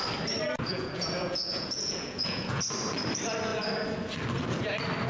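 Indoor basketball game: sneakers squeak again and again on the court floor, the ball bounces, and players' voices call out around them.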